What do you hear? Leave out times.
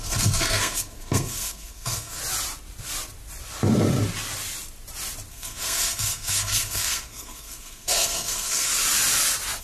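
Wide flat paint brush sweeping dust and grit along wood-grain stair treads and skirting board: a long run of short bristly strokes, with a few sharp knocks in between.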